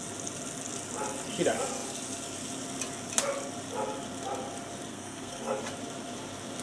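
Thick dry-aged beef steaks sizzling steadily on an iron parrilla grate over charcoal embers. A single sharp click comes near the middle.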